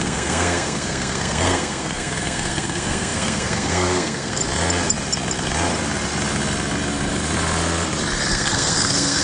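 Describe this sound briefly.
Small gasoline engine of a kids' ride-on car running steadily while it drives, with irregular low surges and wind rushing over the microphone.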